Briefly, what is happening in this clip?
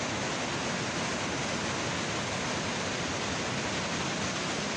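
Swat River in flash flood: the steady, dense rushing noise of fast-flowing floodwater, even and unbroken throughout.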